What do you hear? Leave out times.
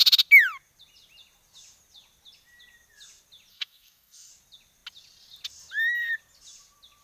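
Common iora calling.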